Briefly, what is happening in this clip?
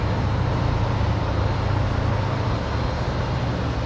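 Steady low mechanical hum of distant machinery under an even wash of background noise, with a faint high whistle throughout and no sudden events.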